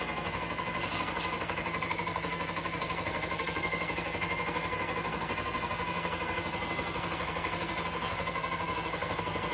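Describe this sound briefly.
A motor running with a steady, unchanging hum, with a few faint clicks on top.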